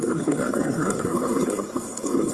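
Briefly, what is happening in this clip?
Scuba diver breathing through a regulator underwater.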